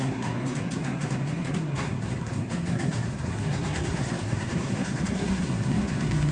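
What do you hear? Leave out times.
1968 IZH Planeta motorcycle's 350cc two-stroke engine running as the sidecar rig is ridden around, revving as it pulls away.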